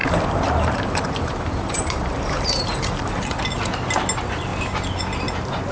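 Poodle eating raw vegetable pieces from a bowl: irregular crunching and wet clicks of chewing, with one sharp click about two seconds in.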